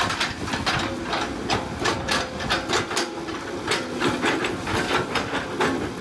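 CAT 312 excavator's diesel engine running under hydraulic load as it digs, with an irregular run of sharp metallic clanks and knocks from the working machine, loudest in the middle.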